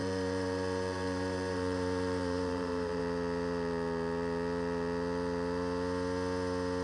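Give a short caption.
Poulan string trimmer's small two-stroke engine running while its carburetor adjustment screw is turned with a screwdriver.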